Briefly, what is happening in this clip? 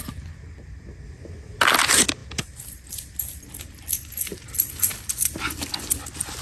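A small white terrier moving about on dry fallen leaves.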